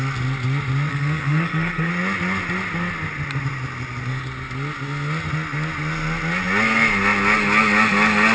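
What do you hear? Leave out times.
Mountain snowmobile's two-stroke engine idling steadily while another sled revs up and down in the distance.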